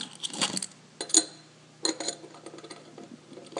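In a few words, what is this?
bolts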